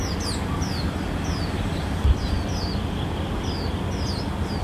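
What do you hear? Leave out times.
Small bird chirping over and over.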